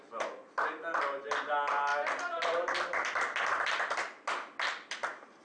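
A small group clapping unevenly, mixed with voices calling and cheering, including one held call about one and a half seconds in; the clapping dies away shortly before the end.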